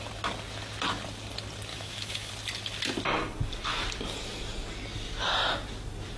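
Egg frying in a pan on a gas burner: a faint sizzle with a few sharp clicks of a spatula against the pan, and a short louder hiss a little before the end.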